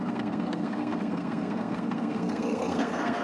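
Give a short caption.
Drill press motor running steadily while a twist bit bores into a laminated plywood block.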